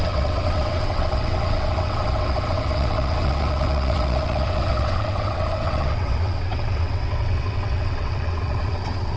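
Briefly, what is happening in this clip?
JCB 3DX backhoe loader's diesel engine running under hydraulic load as it works the digging arm.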